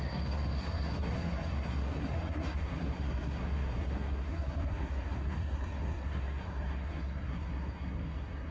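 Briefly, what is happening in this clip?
Passing Class 37 diesel locomotive with test coaches.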